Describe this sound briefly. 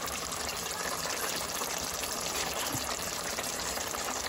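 Pot of aloo keema curry simmering on low heat: a steady faint bubbling and hiss of the gravy.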